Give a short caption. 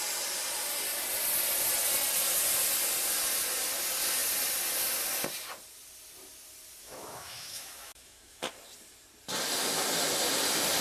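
Cutting torch running with a steady hiss as it cuts through steel pipe.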